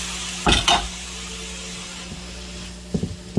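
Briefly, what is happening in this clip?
Lemon rice sizzling in a nonstick frying pan.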